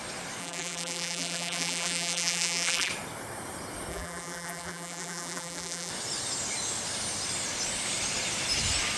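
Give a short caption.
A large flock of small birds calling all at once, a dense chattering din.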